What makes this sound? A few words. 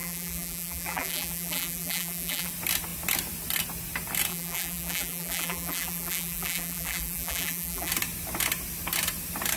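ratchet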